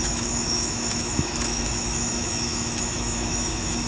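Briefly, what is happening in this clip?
A steady, high-pitched chorus of night-singing insects, a continuous trill with a regular pulse running through it.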